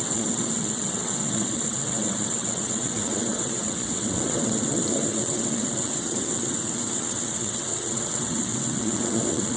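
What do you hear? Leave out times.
A yellow jacket's wings buzzing on and off as it struggles trapped in a web, over a steady high-pitched insect chorus.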